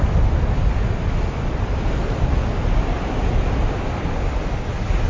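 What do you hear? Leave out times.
Steady wash of ocean surf at the shoreline, with wind rumbling on the microphone.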